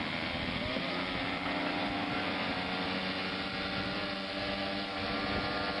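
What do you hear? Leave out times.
Small two-stroke mopeds revving as they ride past, their engine pitch rising and falling over and over, at times two machines at once.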